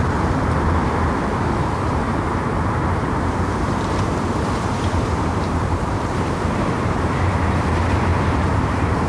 Contención Island Day 33 outer northwest - Walking to the sounds of Contención Island Day 33 Saturday February 6th
The Drive Westfield Drive Parker Avenue Brackenfield Road Meadowfield Road Brierfield Road
At a crossroads
pigeons surf the gusting wind
spilling across the skyline
Rooftop perched
pigeons
magpie
ariels substitute for tree tops
England, United Kingdom, 6 February 2021, 10:47